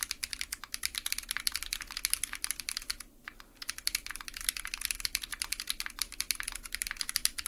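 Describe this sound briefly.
Continuous typing on a custom OwLab Mr Suit mechanical keyboard with Zaku switches, GMK keycaps, a POM plate and no foam inside: a dense stream of muted key clacks, broken by a few brief pauses.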